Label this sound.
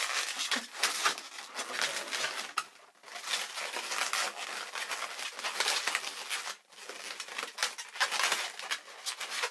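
balloon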